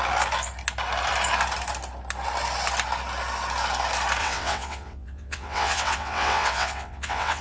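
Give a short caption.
Hello Kitty remote-control toy car's small electric motor and plastic gears whirring in short stop-start bursts as it is driven about.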